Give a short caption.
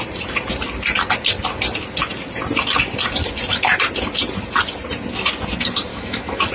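A dog eating soft food from a stainless steel bowl: faint, irregular chewing and licking clicks that come in uneven spurts.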